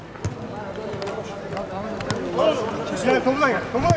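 A football thudding once about half a second in, then players' voices calling out across the pitch in the second half.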